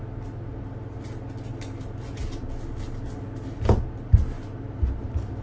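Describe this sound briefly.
Baseball cards in clear plastic holders being handled and set down on a table: a string of sharp clicks and taps over a steady low hum.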